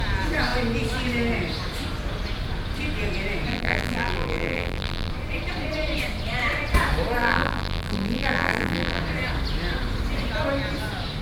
XinLu Park, Taipei City - in the Park
in the Park, Birds singing, Group of woman chatting
Sony PCM D50+ Soundman OKM II
Zhongshan District, Taipei City, Taiwan